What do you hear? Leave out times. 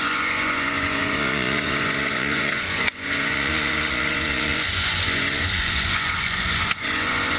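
Motocross bike engine heard on board, revving up and dropping back again and again as the bike accelerates and shifts, over a steady rushing noise.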